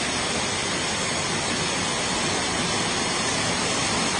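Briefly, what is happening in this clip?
Water rushing steadily over rocks in a hill stream fed by a waterfall, an even hiss with no breaks.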